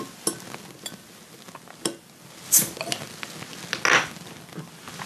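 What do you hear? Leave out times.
A glass beer bottle being opened.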